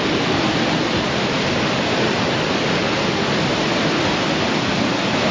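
Manavgat Waterfall, a wide, low river waterfall, pouring steadily: an even, unbroken rush of falling water.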